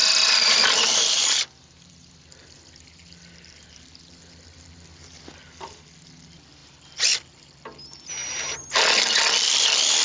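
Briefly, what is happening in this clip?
Cordless drill running as it bores a drain hole through the bottom of a metal boat fuel tank to let water out.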